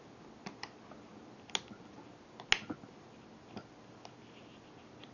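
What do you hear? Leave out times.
Scattered small clicks and taps from gloved hands handling a Nikon F2 camera body with an MF-11 data back.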